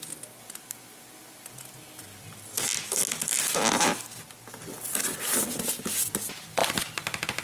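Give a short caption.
Paper sticker sheets handled and stickers peeled off their backing paper: crinkling and peeling rustles in irregular bursts.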